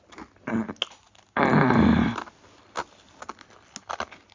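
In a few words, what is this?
chewing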